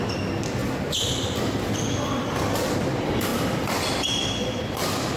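Badminton rackets striking a shuttlecock in a rally: several sharp hits, bunched closer together in the second half, with short high squeaks of shoes on the court mat.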